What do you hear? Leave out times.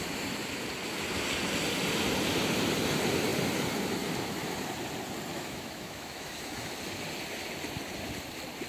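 Small sea waves washing in among the rocks of a rocky shore: a steady wash of surf that swells louder several times.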